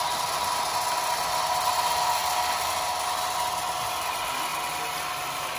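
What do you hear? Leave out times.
RC model construction machines running: a steady, engine-like low hum under a constant mechanical whine.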